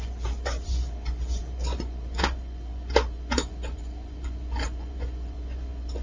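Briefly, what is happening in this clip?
Close-up eating sounds.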